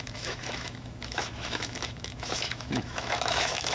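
Packaging crinkling and tearing as a small blind-box designer toy is unwrapped by hand, in irregular crackles with a sharper click near the end.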